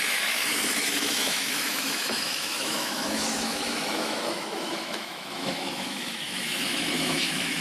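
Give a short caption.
Computer-controlled analog model railway running.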